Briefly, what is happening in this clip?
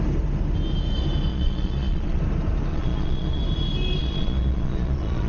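Steady engine and road rumble heard from inside a car moving through city traffic, with several horn toots from surrounding vehicles.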